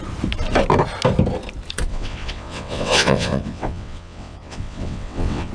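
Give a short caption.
Irregular knocks, clicks and clanks of metal as the seized tailgate latch of a Toyota 4Runner is worked free by hand, with no grinder running.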